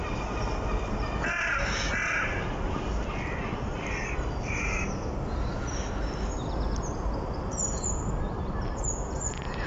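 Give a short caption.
Outdoor birdsong.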